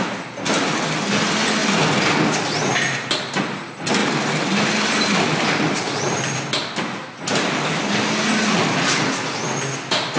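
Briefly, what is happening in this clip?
An automatic paint brush head assembly machine running through its cycle, filling bristle into ferrules.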